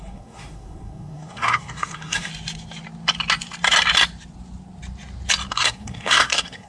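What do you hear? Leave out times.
Short clicks, taps and rustles of hands handling fatwood sticks and a small metal tin.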